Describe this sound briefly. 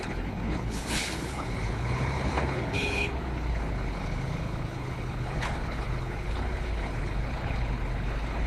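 Diesel truck engines running under load as a concrete mixer truck tows a small truck out of deep mud.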